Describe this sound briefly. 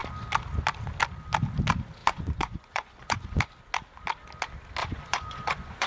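A horse's hooves clip-clopping on asphalt at a trot in an even, steady rhythm.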